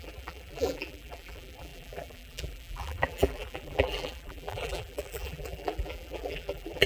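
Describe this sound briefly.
Close-miked chewing and crunching of a Thai sesame chicken salad, with many short sharp crunches throughout.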